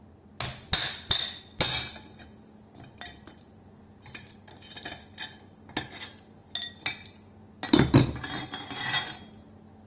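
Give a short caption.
Steel clinking and tapping as a cold chisel is worked against a small transformer's laminated steel core on a steel bench plate. The sound comes in short clusters of rapid clinks.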